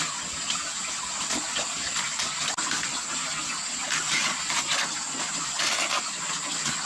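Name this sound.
knocking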